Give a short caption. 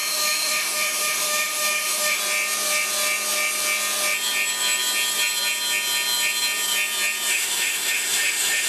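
Handheld electric angle grinder cutting and throwing sparks, a continuous loud grinding noise.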